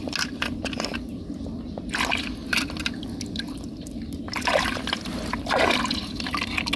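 Shallow muddy water sloshing and splashing as hands scoop snails up from the pool, with water dripping and trickling off the handful in short irregular splashes.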